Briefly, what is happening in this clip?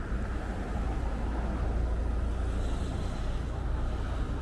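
Steady road traffic: cars passing close by on a multi-lane road, a continuous rumble of engines and tyres.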